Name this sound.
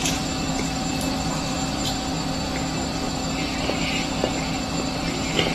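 chewing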